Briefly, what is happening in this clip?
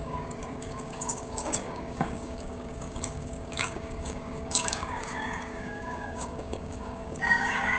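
Wet chewing and lip-smacking on braised pork hock, with short clicks throughout.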